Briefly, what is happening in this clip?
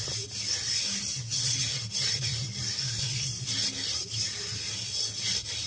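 A hand rubbing round and round over the outside of a round metal cooking pot.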